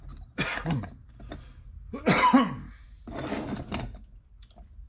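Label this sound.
cough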